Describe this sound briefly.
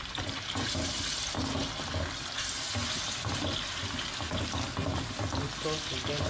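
Onions and pepper frying in hot groundnut oil.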